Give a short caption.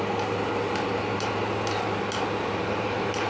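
Mawa dough balls deep-frying in hot ghee: sparse, irregular small pops and ticks from the spitting fat over a steady low hum.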